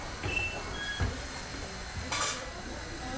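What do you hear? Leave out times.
Espresso Book Machine running with a steady low mechanical rumble and hiss.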